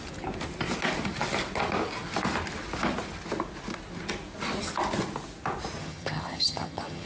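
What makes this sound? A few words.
paper bag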